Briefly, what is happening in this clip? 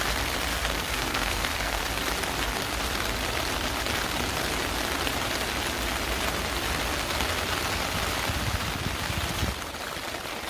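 Heavy rain pouring down on a city street, a dense steady hiss with traffic rumbling underneath.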